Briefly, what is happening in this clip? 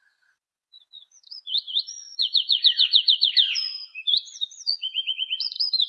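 A wren singing: long, loud songs of rapid trills and twitters run together. There are three long bouts.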